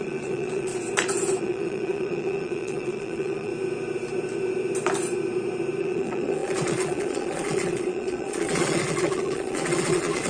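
Industrial sewing machine running steadily, stitching slowly through a thick ruffled fabric rug. Two sharp clicks stand out, one under one and a half seconds in and one about halfway through.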